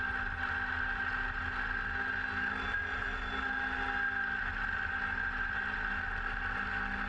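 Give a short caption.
Kubota BX compact tractor's three-cylinder diesel engine running steadily under work, with a steady high whine over the engine note.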